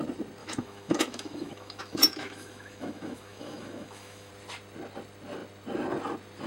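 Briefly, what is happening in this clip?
Hands fitting and turning the steel lock bolt and sliding T-handle in a cast-iron swivel bench vise base: irregular light metal clicks, taps and scrapes, steel on cast iron.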